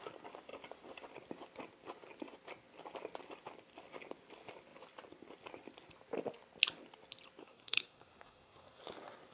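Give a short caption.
Close-miked chewing of a mouthful of KFC Big Crunch fried-chicken sandwich: soft wet mouth sounds with crispy crackles from the breading and a few louder crunches.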